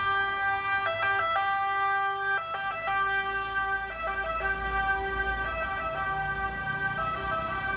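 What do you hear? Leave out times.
Fire truck sirens sounding together: steady and alternating tones with a fast rising-and-falling yelp over them.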